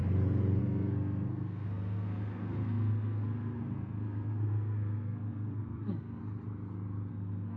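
Car engine running nearby: a steady low hum, with a rush of traffic noise loudest in the first second or so.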